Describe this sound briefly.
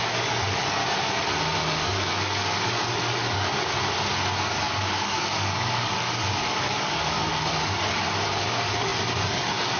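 iRobot Roomba robot vacuum running over a tile floor: a steady whirring hiss from its vacuum and brush motors, with a low hum that comes and goes as it drives.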